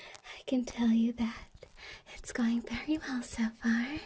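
A woman humming a slow tune softly close to the microphone, the notes held and stepping in pitch, with a breathy quality and a few light clicks between them.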